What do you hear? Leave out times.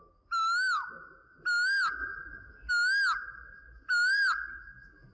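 Asian koel calling.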